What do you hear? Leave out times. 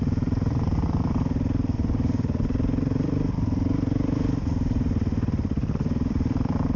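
Dirt bike engine running along a woodland trail.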